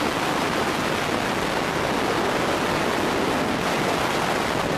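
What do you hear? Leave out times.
Freefall wind rushing over a skydiving camera's microphone: a steady rush of air that swells slightly now and then.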